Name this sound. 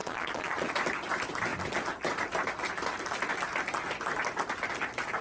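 applause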